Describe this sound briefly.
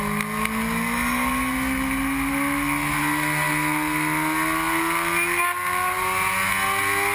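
Onboard sound of a 2001 Honda CBR600 F4i's inline-four engine at speed, with wind rushing over the microphone.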